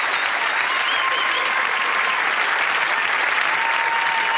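Audience applauding steadily at the end of a stand-up comedy set.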